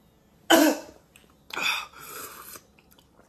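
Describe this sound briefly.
A man's pained throat noises from the burn of an extremely hot pepper chip.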